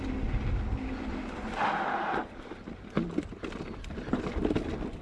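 Electric mountain bike ridden along a dry, rocky dirt trail: wind buffets the microphone while the tyres crunch over dirt and rocks and the bike rattles and knocks, with a short hiss about one and a half seconds in and sharper knocks in the last few seconds.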